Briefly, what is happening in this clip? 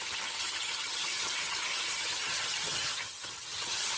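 Chicken pieces sizzling steadily as they brown in hot oil in a pan over medium-high heat.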